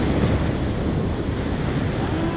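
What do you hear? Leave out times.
Rushing airflow on the onboard camera of a Bix3 electric RC plane in flight, mixed with the steady drone of its motor and propeller.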